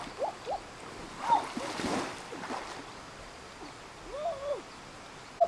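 Water splashing as a person wades and works with their hands in a shallow stream, over the steady rush of the flowing river, with a louder splash about one and a half seconds in.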